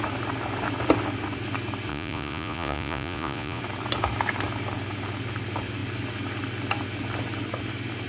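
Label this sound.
boiling water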